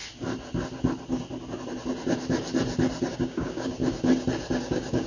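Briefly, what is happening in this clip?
Crayon rubbed back and forth on drawing paper in quick, faint scribbling strokes, colouring in an area. A few brief taps break in.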